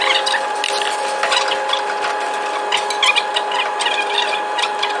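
Scattered small clicks, taps and rustles of insulated wire and hand tools being handled, over a steady hum of several fixed pitches.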